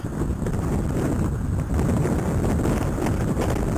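Strong storm wind buffeting the microphone in a loud, continuous low rumble, over rough surf churning along the seawall.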